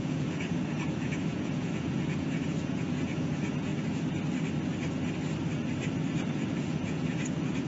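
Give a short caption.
Fine steel nib of a Moonman M800 fountain pen writing quickly on lined notebook paper: faint, irregular scratching strokes over a low steady hum. The feed keeps up with the fast writing without trouble.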